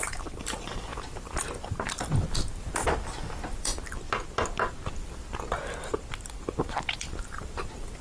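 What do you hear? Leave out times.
A person chewing a mouthful of rice and curry.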